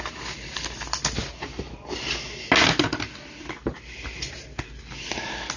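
A trading card being handled into a clear plastic sleeve and a rigid plastic top loader: soft plastic rustling and scraping with small clicks, and one louder rasp about halfway through.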